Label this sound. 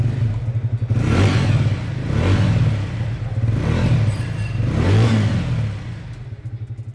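motorcycle engine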